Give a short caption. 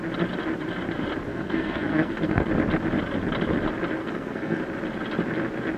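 Citroën C2 VTS rally car's 1.6-litre four-cylinder engine heard from inside the cabin.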